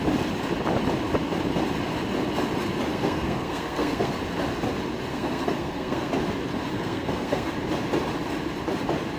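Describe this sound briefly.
Heavily loaded railway tank wagons of a long freight train rolling steadily past, wheels running on the rails in a continuous rumble.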